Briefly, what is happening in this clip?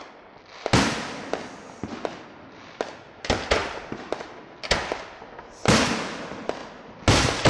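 Aerial fireworks shells bursting in quick succession: a dozen or so sharp booms, each trailing off in a long echo.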